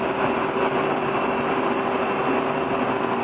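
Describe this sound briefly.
Horizontal boring mill running steadily, its spindle and faceplate turning a shaft as on a lathe: an even mechanical hum with one steady tone through it.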